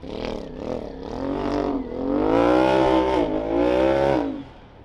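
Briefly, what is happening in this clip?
Side-by-side UTV engine revving hard and backing off again and again as it runs a dirt obstacle course.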